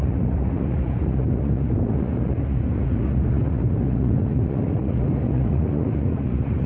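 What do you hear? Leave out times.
Steady roar of jet airliner engines: a loud, even rumbling noise that neither rises nor fades.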